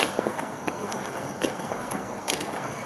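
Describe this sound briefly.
Footsteps on asphalt pavement.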